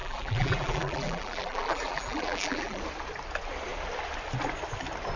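Sea water lapping and gurgling against shore rocks, with one sharp click near the middle.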